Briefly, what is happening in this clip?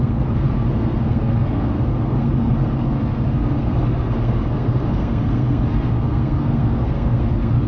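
Steady road noise inside a moving car's cabin: engine and tyre drone with a strong low hum, and a few faint ticks.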